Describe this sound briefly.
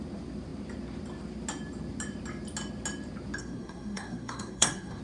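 Metal spoon clinking and tapping against a drinking glass while stirring powder into water: many light, irregular clinks.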